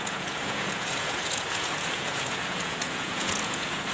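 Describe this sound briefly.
Cardboard box and clear plastic bag being handled and unwrapped by hand: scattered crinkles and crackles, a handful of them sharper, over a steady hiss.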